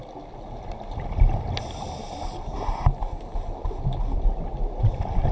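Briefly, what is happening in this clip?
Scuba diver breathing through a regulator underwater.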